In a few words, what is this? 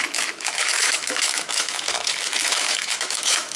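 paper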